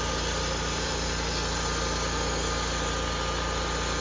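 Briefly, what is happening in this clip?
Homemade bandsaw mill's engine running steadily under load while its band blade saws lengthwise through a pine log.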